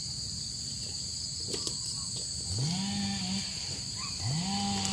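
Insects buzzing steadily at two high pitches, with a frog giving two low calls in the second half, each about a second long, that swoop up and then hold. A few faint clicks about two seconds in.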